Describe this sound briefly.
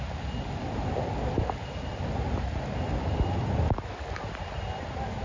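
Heavy rain falling in a steady hiss.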